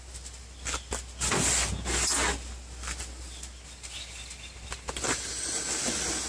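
Dry pine needles rustling and crackling in the hands as a tinder bundle is folded around a smouldering fire-roll ember. It comes in a few short bursts, with a longer stretch a little before the end.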